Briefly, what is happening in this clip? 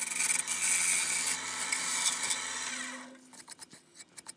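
A gouge cutting into a dry spalted maple bowl blank spinning on a wood lathe, making a scraping shaving noise as the shavings peel off.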